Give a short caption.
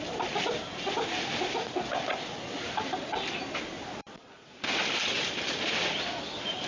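A white desi rooster clucking faintly in short, scattered calls.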